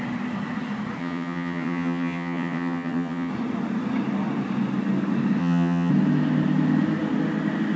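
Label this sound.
engine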